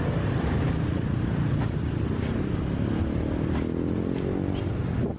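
Passenger coaches rolling past at close range, a loud steady rumble of wheels on the rails with a few light clicks and a rising engine note in the middle. The rumble drops off sharply near the end as the last coach clears.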